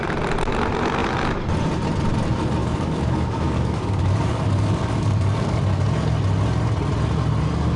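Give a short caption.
Monster truck engine revving hard in bursts of throttle.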